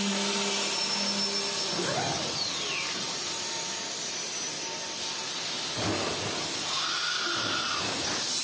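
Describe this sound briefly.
CNC aluminium profile machining centre's spindle running with an end mill cutting into an aluminium profile: a steady machine whine over the hiss of the cut, the whine changing from section to section.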